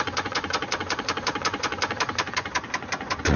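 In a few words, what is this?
car engine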